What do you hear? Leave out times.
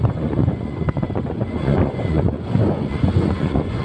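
Motorcycle riding along a road: steady engine and road noise with wind buffeting the microphone, loud and unbroken.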